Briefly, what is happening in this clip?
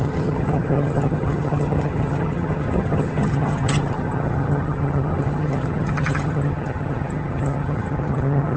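Car cabin noise while driving: a steady low rumble of engine and road.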